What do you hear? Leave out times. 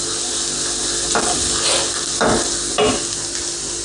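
Onions and green chillies sizzling softly in coconut oil in a non-stick pan, with a wooden spatula stirring and scraping against the pan a few times. The onion is being sautéed until it just softens.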